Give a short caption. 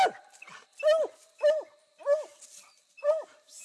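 Hound barking at a tree in a steady string of about seven short barks, the first the loudest. It is treeing, barking at game it has chased up the tree.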